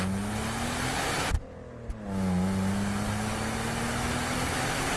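A car engine pulling under acceleration, its pitch climbing slowly, with a brief drop in level about one and a half seconds in before it picks up and climbs again.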